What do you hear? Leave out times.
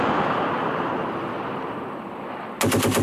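M2 Browning .50 caliber heavy machine gun firing short bursts of a few rounds each.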